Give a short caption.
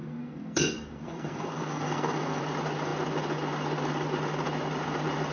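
A few sharp metallic clinks.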